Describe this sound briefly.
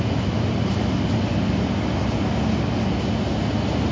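Steady low mechanical drone with a faint, thin high whine above it, even in level throughout.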